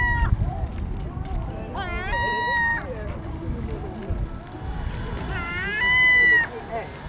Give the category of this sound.
Soundscapes > Urban